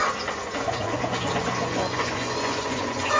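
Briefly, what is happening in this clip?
Water running from a wall tap and splashing into a plastic basin of dishes, a steady rush.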